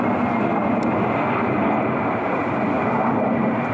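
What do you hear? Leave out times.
Ilyushin Il-76TD's four Soloviev D-30KP-2 turbofan engines as the jet transport flies low past.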